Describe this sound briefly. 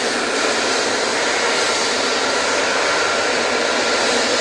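Airbus A330-243's two Rolls-Royce Trent 700 turbofans at taxi power.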